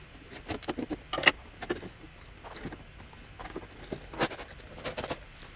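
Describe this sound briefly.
Doll packaging being opened by hand: cardboard box and plastic inserts crinkling, rustling and clicking in scattered bursts.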